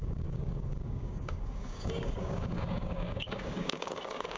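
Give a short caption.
Dashcam recording from inside a car: loud road and engine rumble as the car slows.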